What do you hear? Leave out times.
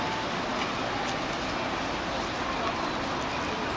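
Outdoor ambience of a busy car park.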